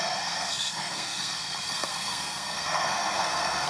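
Tap water running from a bathroom sink faucet into a plastic spray bottle held under it, rinsing the bottle out: a steady rush that grows a little louder about three quarters of the way through.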